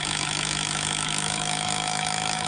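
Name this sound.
cordless drill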